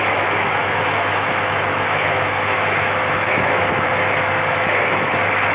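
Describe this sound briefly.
Bosch BGS21X320 bagless canister vacuum cleaner running steadily, a constant whine over the rush of air, as its floor nozzle is pushed back and forth over a laminate floor.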